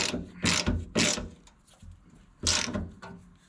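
Hand socket ratchet clicking as a bolt is run down: a quick run of strokes about two a second, a pause, then one last stroke about two and a half seconds in.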